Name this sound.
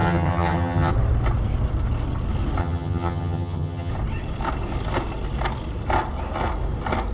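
bicycle pedal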